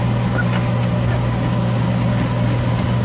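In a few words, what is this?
electric fan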